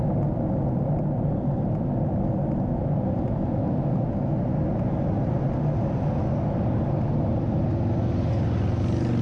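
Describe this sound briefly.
Steady low rush of wind on the microphone of a moving bicycle.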